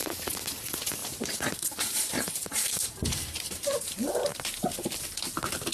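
Cockapoo puppies moving about: a patter of small scratchy clicks and rustles, with a brief squeak about three and a half seconds in.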